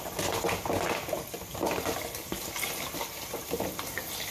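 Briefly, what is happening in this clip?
Tap water running into a stainless steel sink while plastic food containers are scrubbed with a sponge and rinsed.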